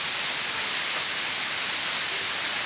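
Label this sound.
cat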